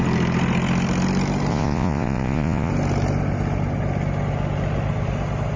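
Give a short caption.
Diesel tractor engines running steadily under load while pulling cultivators through dry soil.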